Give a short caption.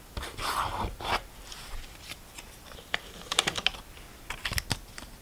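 Soft paper rustling and crinkling as small scraps of paper are handled and laid onto a journal page with tweezers.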